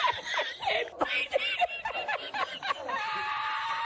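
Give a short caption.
High-pitched laughter after the punchline of a joke.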